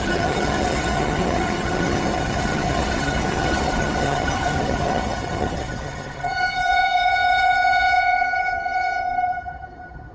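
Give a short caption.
Indian Railways express coaches run past at speed.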